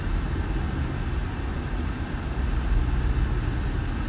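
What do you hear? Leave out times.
Steady low road and engine rumble inside the cabin of a moving car, with a couple of brief knocks.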